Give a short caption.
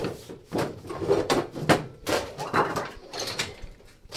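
Sheet of trim coil being cut to width on a Tapco bending brake: the sheet scrapes and rattles against the brake's aluminium rails as it is slid in and the cutter is run along it. It begins with a brief scrape.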